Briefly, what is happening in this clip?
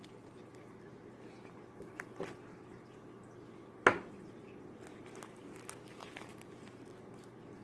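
Slime being stretched, squeezed and poked by hand, making scattered sticky pops and clicks.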